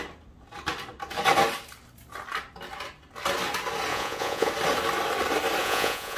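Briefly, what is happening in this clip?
Snow shovel scraping over an icy, slushy driveway in repeated pushes.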